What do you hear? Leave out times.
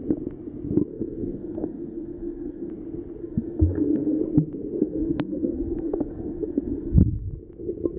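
Muffled underwater sound picked up by a submerged camera: a steady dull hum of water with scattered clicks, gurgles and a few soft thumps.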